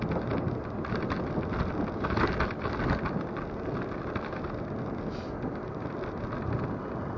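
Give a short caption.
Superpedestrian electric scooter riding over the road: a continuous rumble of its wheels on the tarmac, with many short knocks and rattles as it hits bumps.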